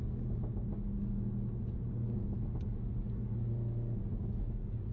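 Cabin sound of a Mk7 Volkswagen GTI with an APR Stage 2 tune, intake and downpipe: its turbocharged four-cylinder engine drones at a steady pitch in third gear, over tyre and road noise from a wet, broken road.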